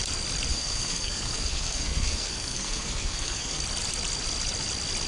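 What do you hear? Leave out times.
Water running steadily through a breached beaver dam, a constant rushing trickle with a thin high tone over it in places.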